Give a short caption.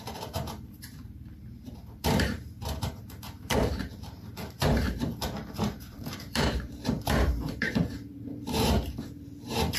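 Carving gouge and chisel paring and chipping wood in a guitar body's routed cavity.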